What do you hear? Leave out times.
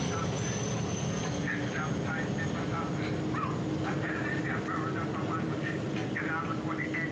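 A motor vehicle passing on a road.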